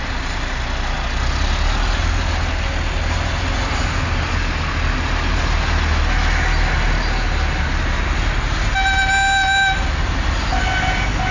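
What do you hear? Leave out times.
A convoy of six-wheeled armoured personnel carriers and military trucks driving past, their engines giving a low, steady rumble that swells and eases as vehicles pass.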